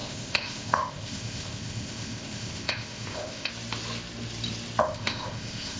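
Diced carrot, green peas and sliced onion sautéing in oil in a pot with a steady soft sizzle. A wooden spatula stirs them, scraping and knocking against the pot every second or so.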